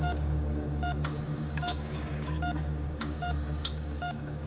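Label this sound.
patient monitor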